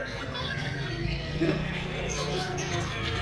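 White-rumped shamas (murai batu) singing in competition, several birds at once in rapid, varied phrases of quick sweeping notes, over a murmur of crowd voices.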